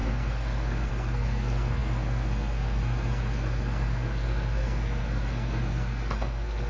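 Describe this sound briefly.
A steady low mechanical hum over a simmering pot of broth.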